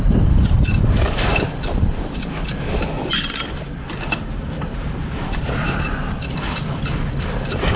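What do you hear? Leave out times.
Small metal clinks and knocks from hardware being handled: the bolts, bracket and regulator of a gas service riser.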